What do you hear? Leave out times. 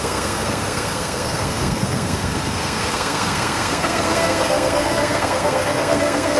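Farm diesel engine idling steadily, starting after a brief silence.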